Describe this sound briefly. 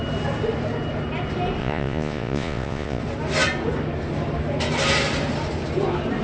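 Work at a pizza deck oven.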